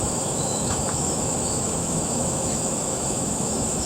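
Insects trilling in a steady, unbroken high-pitched chorus.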